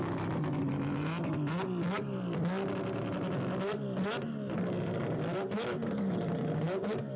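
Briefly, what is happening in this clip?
Triple-rotor 20B rotary engine of a drag car idling loudly with a lumpy idle, its pitch wavering up and down.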